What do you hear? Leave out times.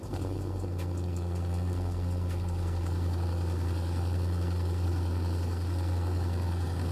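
Dodge Charger Scat Pack's 392 (6.4-litre) HEMI V8 starting through its exhaust.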